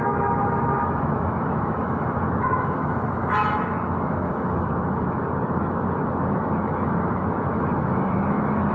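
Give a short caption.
Steady road traffic noise, heavy in the low end.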